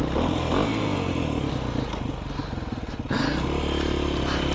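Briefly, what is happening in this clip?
Honda CRF230F dirt bike's single-cylinder four-stroke engine running up close under throttle.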